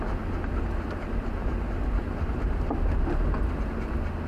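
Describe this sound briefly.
Jeep Wrangler crawling at walking pace over rock and dirt: a steady low engine and drivetrain rumble mixed with the noise of tyres and the body jolting on the rough trail.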